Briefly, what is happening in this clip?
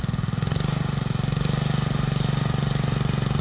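Small engine of a homemade garden tractor, fitted with a homemade muffler, running steadily under load while pushing snow with a front blade.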